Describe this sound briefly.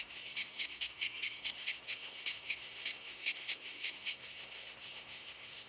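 Cicadas singing: a continuous, high-pitched chorus made of rapid pulses.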